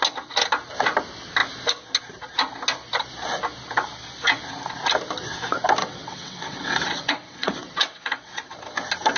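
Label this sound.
sensor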